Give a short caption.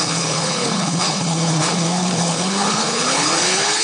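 Suzuki GSX-R750 sport bike's inline-four engine running at low revs, revved up and let back down several times.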